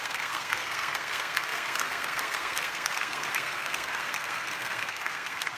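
Large audience applauding: dense, steady clapping that begins to die down near the end.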